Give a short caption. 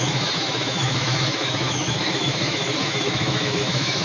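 Computerized embroidery machine running steadily, its needle stitching a lettering design while the hoop moves beneath it.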